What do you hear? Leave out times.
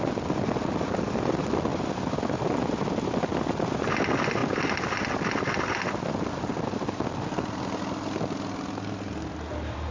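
Highway traffic noise while travelling at speed alongside motorcycles.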